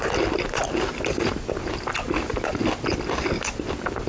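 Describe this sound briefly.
Close-miked bite into a piece of BLT sandwich.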